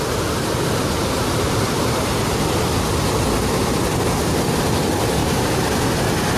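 Waterfall and stream water rushing steadily, slowly getting a little louder.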